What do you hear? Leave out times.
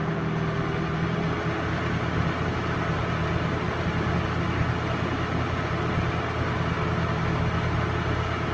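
Steady motor whir and hum of a film projector running.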